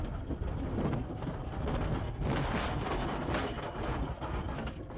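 Dashcam audio from a pursuing police cruiser driving hard over rough ground: a heavy rumble of engine, tyre and wind noise, broken by many jolting knocks and bangs, busiest in the middle.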